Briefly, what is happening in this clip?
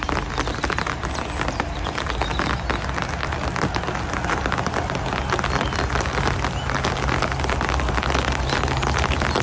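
Rain pattering.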